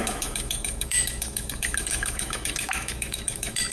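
A fork beating a raw egg in a small glass dish: a fast, even run of tines clicking against the glass.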